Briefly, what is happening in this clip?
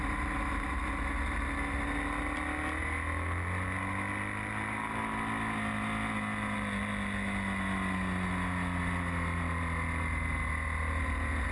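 BMW R1200S's boxer-twin engine running hard on track, heard from the rider's seat, its pitch rising and falling several times as the throttle opens and closes through the corners, over a steady rushing noise.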